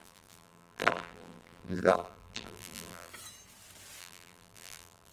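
Kitchen containers being handled and set down on a wooden cutting board: two sharp knocks about a second apart, then faint rustling of plastic wrap.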